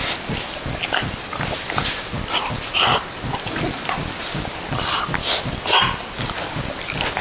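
A French bulldog and a Maltese terrier play-wrestling: a string of short grunts, mouth noises and scuffles at irregular moments, with one sharper, louder sound about two-thirds of the way through.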